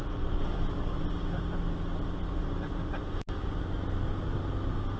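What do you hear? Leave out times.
Ford Festiva's stock 63 hp four-cylinder engine, heard from inside the car, pulling hard under load with a steady drone while towing a trailer up a steep grade.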